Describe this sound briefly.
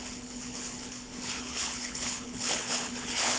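Plastic packaging bags rustling and crinkling in irregular swishes as clothes are handled and unwrapped, over a faint steady low hum.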